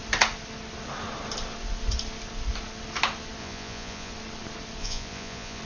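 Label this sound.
computer mouse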